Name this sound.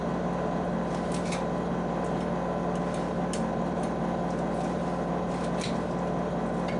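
knife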